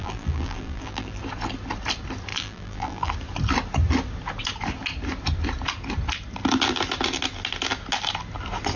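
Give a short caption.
Close-miked wet eating sounds: marinated shellfish being chewed and sucked from the shell.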